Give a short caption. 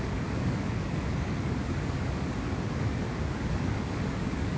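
Fast mountain river rushing steadily through white-water rapids over boulders.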